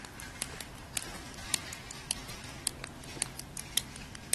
berlin, friedelstraße: vor trödler - the city, the country & me: in front of a second hand shop
rainwater dripping from the roof; some drops hitting my deadcat (what i had not realized)
the city, the country & me: april 25, 2012
99 facets of rain
Berlin, Germany, 25 April